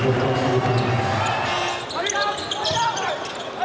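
A basketball bouncing on the hardwood court, several short sharp knocks, over steady arena crowd noise and voices.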